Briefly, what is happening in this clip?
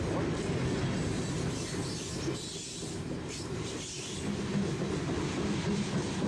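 Heavily loaded CSX freight train gondola cars rolling past close by, with a steady rumble and rattle of steel wheels on the rails.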